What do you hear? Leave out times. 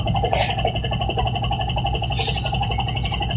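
Cabin noise of a NefAZ 5299 compressed-natural-gas city bus.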